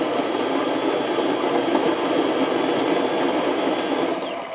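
Fulgor Milano built-in coffee machine frothing milk into the cup: a steady rushing noise from the frother that drops to a quieter machine sound about four seconds in, as the milk stops and espresso starts to drip.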